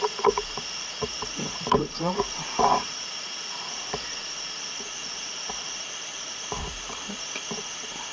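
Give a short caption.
Small scattered clicks and taps of a steel watchmaker's screwdriver on the parts of an Omega cal. 344 watch movement while a click is being taken off.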